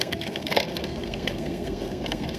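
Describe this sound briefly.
Meat grinder running, forcing minced flesh out through its plate: a steady mechanical rumble with many small crackling clicks.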